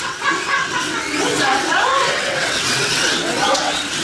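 Indistinct talk from several men in a room, overlapping chatter with a few sharp clicks.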